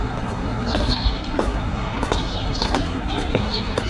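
Footsteps going down stone steps: sharp clicks at an even walking pace, about three every two seconds. Small birds chirp in the background.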